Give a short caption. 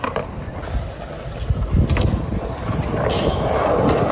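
Skateboard wheels rolling with repeated sharp clacks of the board's tail popping and the board slapping down during kickflip attempts.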